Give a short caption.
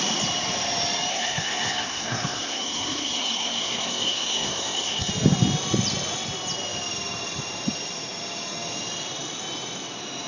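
FX052 fixed-pitch RC helicopter in flight, its electric motor and rotors whining steadily, the pitch rising and falling as the throttle changes.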